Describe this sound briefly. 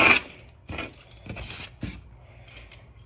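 Plastic packaging bags being opened by hand.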